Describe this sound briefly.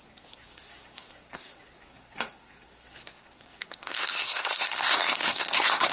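Foil wrapper of a hockey card pack being torn open and crinkled.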